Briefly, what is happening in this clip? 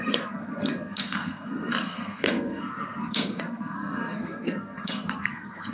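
A person biting and chewing a hard white chalk-like piece close to the microphone: sharp crunches and crackles.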